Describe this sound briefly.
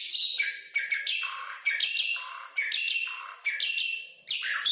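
Asian pied starling singing vigorously.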